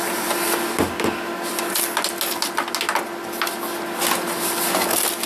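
Plastic casing of a portable radio CD player being handled and turned over in the hands: scattered sharp clicks and light knocks, with a duller knock about a second in and a quick run of clicks a little after two seconds.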